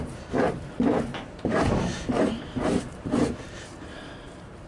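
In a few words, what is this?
fleshing knife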